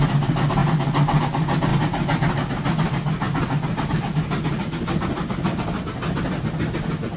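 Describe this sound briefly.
Steam locomotive at work, a steady loud mix of exhaust, steam hiss and rolling wheels.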